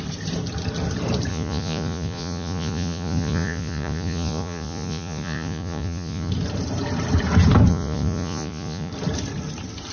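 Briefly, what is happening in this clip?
Tap water running and splashing onto a cast-iron exhaust manifold in a utility sink, rinsing off the Evapo-Rust after its soak.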